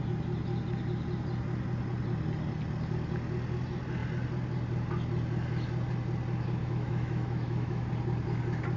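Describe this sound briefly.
Tow vehicle's engine running steadily at low speed as it backs the boat trailer into place.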